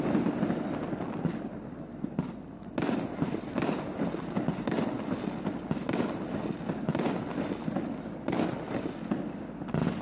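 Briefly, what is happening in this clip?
Fireworks display.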